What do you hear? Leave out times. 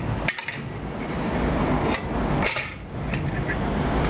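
Irregular metallic clinks and knocks of hand tools working on metal hardware, as the fence rail is fitted to the table saw.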